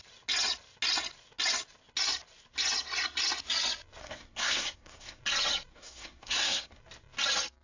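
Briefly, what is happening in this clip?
Small wooden-bodied hand plane taking shavings off a board edge in repeated strokes. A quick run of short strokes comes first.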